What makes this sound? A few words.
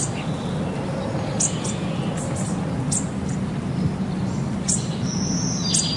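bird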